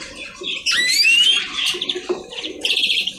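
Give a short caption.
Canaries and other small finches chirping and twittering in short scattered calls.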